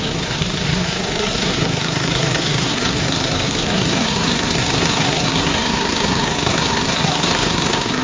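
Wheel Horse 10 garden tractor's engine running steadily as the tractor drives forward, the engine sound cutting off near the end.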